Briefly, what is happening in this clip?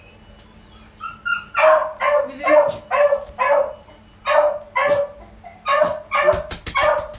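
A pet dog barking over and over in quick runs of short, sharp barks.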